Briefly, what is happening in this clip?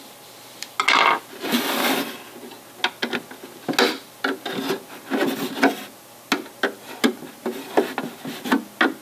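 Flathead screwdriver prying the plastic bottom grill off a 5G home-internet gateway: plastic scraping and rubbing with a string of irregular sharp clicks as the snap clips work loose.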